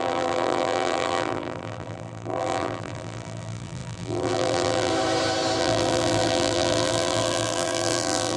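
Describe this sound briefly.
Multi-tone horn of the lead locomotive, a KCS ES44AC, sounding a series of long blasts broken by two short ones.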